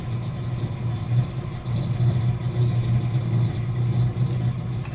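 A steady low mechanical hum, with a few faint light scrapes and clicks of a knife scoring cooling peanut brittle on a steel tray.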